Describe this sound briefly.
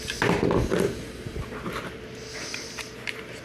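Power cords, a plastic wall adapter and a USB plug being handled on a wooden bench: scattered clicks and knocks over a steady hum.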